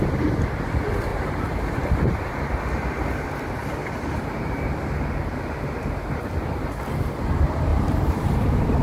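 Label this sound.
ambient noise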